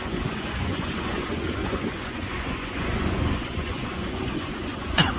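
Motorcycle engine running at low speed on a rough gravel track, a steady low rumble. About five seconds in comes one brief sharp sound that falls quickly in pitch.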